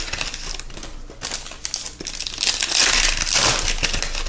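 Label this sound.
foil wrapper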